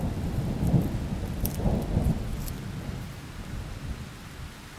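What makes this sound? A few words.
thunder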